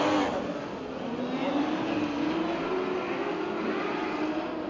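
Pack of lightning sprint car engines running hard on a dirt oval, several engine notes overlapping and rising slowly in pitch as the cars accelerate.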